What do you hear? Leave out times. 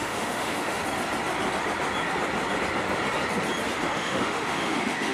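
Tubize 2069 steam locomotive pulling away with a passenger train: rhythmic exhaust chuffs that grow steadily louder as it approaches.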